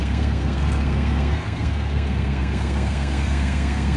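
Heavy truck's engine running with a steady low drone.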